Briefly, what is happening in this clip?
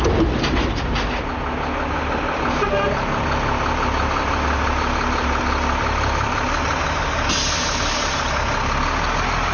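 Front-load garbage truck's diesel engine running steadily under hydraulic load as the arms lift a dumpster over the cab.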